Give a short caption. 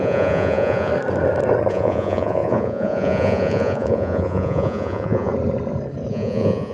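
Maremma sheepdogs growling at each other, one long continuous growl with a few brief breaks.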